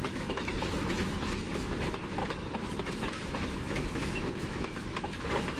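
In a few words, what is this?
freight train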